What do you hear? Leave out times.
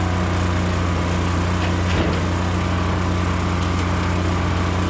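Blockbuster firewood processor running steadily under load, its engine drone unbroken while it saws and splits softwood.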